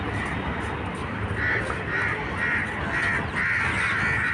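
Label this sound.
crow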